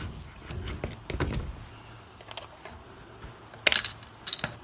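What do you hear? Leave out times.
Mossberg 535 pump-action shotgun being loaded with a 3-inch shell and its action worked by hand: a series of sharp metallic clicks and clacks.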